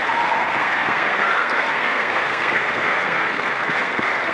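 Large crowd applauding steadily, a dense unbroken clapping.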